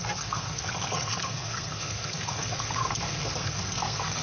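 Water poured slowly from a bucket into a pond, trickling and splashing steadily with many small drips.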